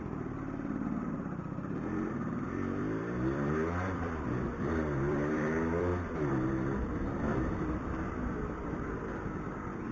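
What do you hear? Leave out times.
1996 Yamaha RX100's two-stroke single-cylinder engine being ridden, the revs climbing and dropping back again and again as it accelerates and eases off.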